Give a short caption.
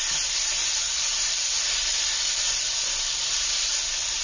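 Grated jicama and chive filling sizzling in oil in a nonstick frying pan as it is stir-fried with a wooden spatula.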